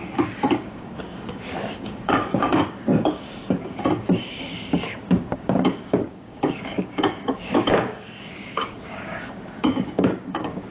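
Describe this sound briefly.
Plastic toy cups, pots and utensils clicking and knocking against a plastic toy kitchen as they are handled, in irregular light taps.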